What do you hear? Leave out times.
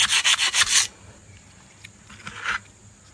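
Brass being sanded by hand, a fast rasping scrape of abrasive on metal. It comes in three spells.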